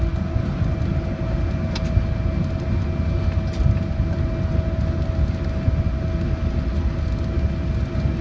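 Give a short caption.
Cabin noise in a Boeing 777-300 slowing on the runway after touchdown and turning off toward the taxiway: a steady rumble from the wheels and airflow.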